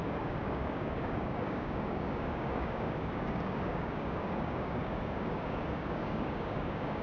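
Waterfall and creek whitewater rushing, a steady, even noise that is heaviest in the low range.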